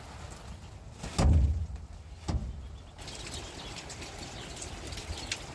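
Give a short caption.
Rain pattering steadily on the ground and surfaces around a farmyard, with gusts of wind.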